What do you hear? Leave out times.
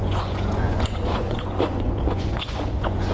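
Close-miked eating: chewing and mouth sounds of a person eating rice and chicken by hand, a quick, uneven run of small sharp clicks over a steady low hum.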